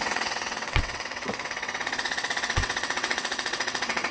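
Frame-straightening bench's hydraulic pump running with a rapid, steady pulse while it pulls on the car's bent front frame rail. A sharp knock comes about a second in, and two fainter knocks follow.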